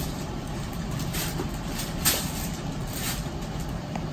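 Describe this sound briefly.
Inflated plastic air-pillow packaging crinkling and rustling in short, scattered bursts as kittens move through it, over a steady low background hum.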